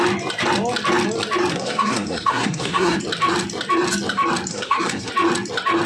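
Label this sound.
diesel engine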